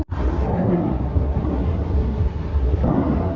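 Show-fountain water jets spraying and crashing down in a loud rushing noise over a low rumble. It swells about half a second in and again near the end, and cuts out for an instant just after the start.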